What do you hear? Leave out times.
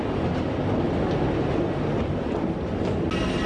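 Steady rumble and hum of a jet airliner parked at the gate, heard from the boarding bridge.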